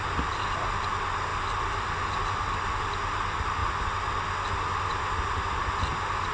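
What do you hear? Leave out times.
Steady background hiss with a low hum underneath, unchanging throughout, with no other sound on top.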